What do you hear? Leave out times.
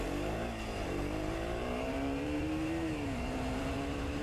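Husqvarna Svartpilen 200's single-cylinder engine accelerating under a rider.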